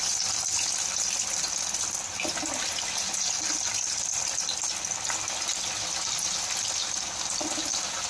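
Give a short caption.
Bread-crumbed cheese corn balls deep-frying in hot oil in a steel kadhai.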